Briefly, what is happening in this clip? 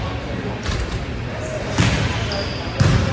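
Indoor volleyball play in a large sports hall: players calling and shouting.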